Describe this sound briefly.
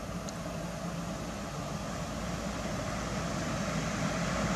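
A passing motor vehicle.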